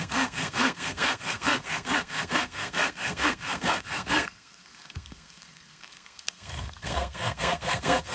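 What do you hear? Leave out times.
Small hand saw cutting through a wooden branch in quick back-and-forth strokes.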